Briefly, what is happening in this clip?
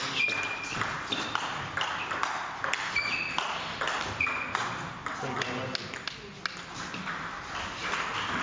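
Table tennis balls clicking off bats and tables in a fast, irregular run of sharp ticks through a rally, with more ball clicks from neighbouring tables mixed in.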